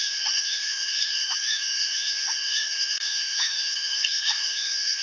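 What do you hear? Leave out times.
Dense night chorus of insects and frogs: several steady high trills and buzzes layered over one another.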